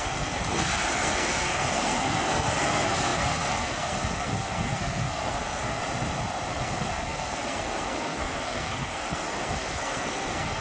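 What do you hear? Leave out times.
Sea surf.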